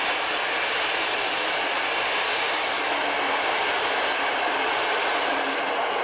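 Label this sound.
passenger train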